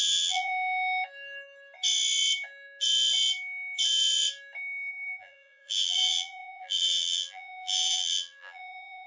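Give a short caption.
System Sensor ceiling-mount horn strobes sounding the temporal code-3 fire alarm pattern in sync.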